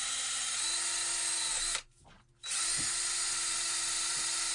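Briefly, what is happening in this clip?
Cordless drill spinning a wire brush bit against the marine diesel engine's metal, scrubbing off salt-water corrosion from a leaking mixing elbow.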